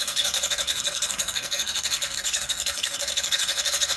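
Whole nutmeg being grated by hand over a cooking pot: a fast, even, continuous rasping.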